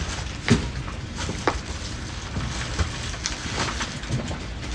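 Scattered light clicks and knocks of someone working inside a car's cabin, a few seconds apart.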